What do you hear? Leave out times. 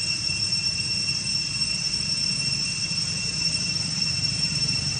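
Steady, high-pitched drone of calling insects, two unchanging tones that hold without a break, over a constant low rumble.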